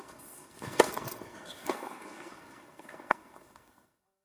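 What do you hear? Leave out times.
Tennis ball and racket on an indoor hard court during a slice-serve demonstration: a few sharp pops from the ball being bounced and struck, each echoing in the hall.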